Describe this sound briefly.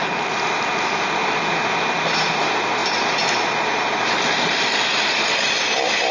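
Steady running noise of track-construction machinery.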